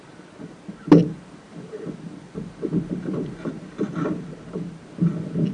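A sharp knock on the hull of a small sailing dinghy about half a second in, then a run of irregular thumps and clunks as the sailor pushes the boat off and clambers aboard, heard through the hull.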